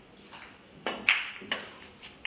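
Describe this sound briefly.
Sharp clicks and knocks of pool balls during a shot: the cue tip striking the cue ball and the balls clacking and thudding off the cushions. There are about seven separate hits.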